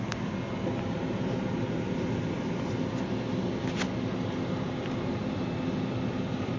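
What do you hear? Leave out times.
CEM Discover-S microwave digestion system running a heating program at 200 W: a steady fan whir with a low hum, and a few faint ticks.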